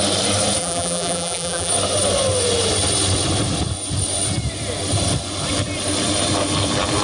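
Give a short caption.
AgustaWestland AW139 twin-turbine helicopter lifting off and climbing overhead.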